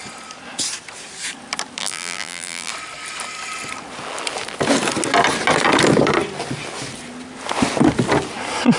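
Handling noise of fishing gear in a plastic kayak: a few sharp clicks, then a louder rustling stretch of about two seconds around the middle as the landing net is handled, and a few short knocks near the end.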